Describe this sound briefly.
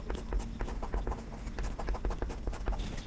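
Chalk writing on a blackboard.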